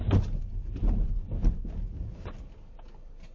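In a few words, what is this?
car crash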